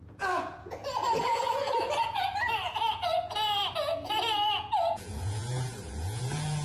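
A baby laughing loudly in repeated trilling bursts for about five seconds. It stops abruptly and gives way to a steady outdoor hiss, with a low sound that rises in pitch twice.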